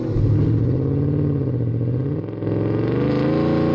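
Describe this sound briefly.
Car engine revving.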